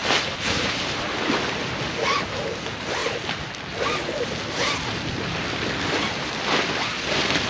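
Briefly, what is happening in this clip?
Wind buffeting the microphone over the wash of the sea, with rustling of spinnaker cloth and lines as the asymmetrical spinnaker is hoisted and pulled out of its sock.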